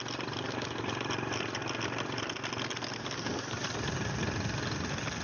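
Engine of an open vehicle running steadily while riding along, with wind buffeting the microphone.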